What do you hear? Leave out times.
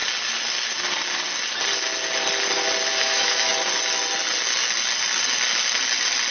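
Wire-feed (MIG) welder arc crackling and hissing as a bead is laid on a steel bracket.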